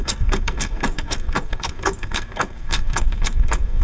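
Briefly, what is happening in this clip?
Hydraulic floor jack being pumped to raise a car.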